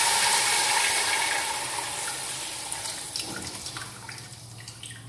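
Thin besan-and-yogurt batter poured from a jug into a pot of hot tempered oil. A rushing pour over a sizzling hiss that fades steadily as the liquid fills the pot, with a few light clicks near the end.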